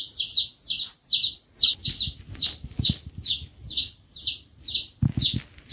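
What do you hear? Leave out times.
Baby chicks peeping without pause.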